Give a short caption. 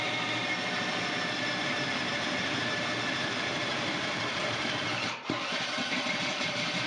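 Cordless drill turning a step bit in a pilot hole in a stainless steel keg, cutting the hole wider.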